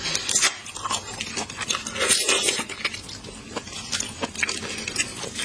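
Close-up mouth sounds of eating raw sweet shrimp: irregular wet sucking, smacking and chewing clicks.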